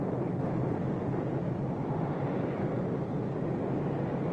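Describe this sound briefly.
Lava fountain erupting at Kilauea's summit: a steady, low rushing noise.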